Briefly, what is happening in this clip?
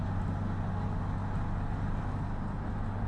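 Route-taxi minibus heard from inside its cabin, the engine pulling away through the gears.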